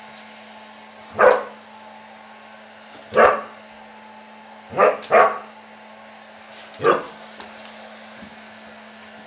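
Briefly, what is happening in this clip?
Siberian husky barking at a running hair dryer: six short, loud barks, two of them in quick succession, over the dryer's steady whir.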